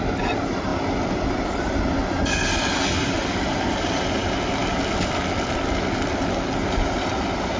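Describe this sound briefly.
Small gas canister camp stove burner running with a steady rush under a frying pan. A few sharp metal clinks of utensils on the pan come through.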